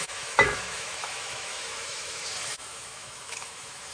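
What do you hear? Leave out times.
Ground beef, chopped peppers and onions sizzling and frying in an enamelled Dutch oven as they are stirred.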